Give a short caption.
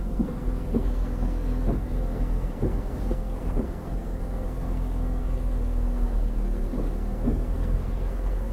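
Motorhome engine running as it drives slowly, heard from inside the cab: a steady low rumble with a constant hum, and scattered short knocks and rattles.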